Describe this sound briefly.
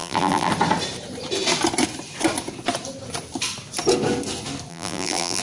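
Irregular clicks, taps and light knocks of a TVS XL moped's metal headlight rim and lens unit being handled and pressed into its headlamp shell.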